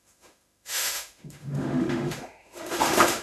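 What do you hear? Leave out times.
Plastic oven roasting bag crinkling and rustling in bursts as hands pull and tear it open around a cooked chicken, with some clatter from the wire rack and metal baking tray beneath.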